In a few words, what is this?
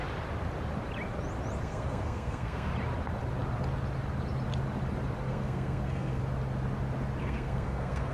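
engine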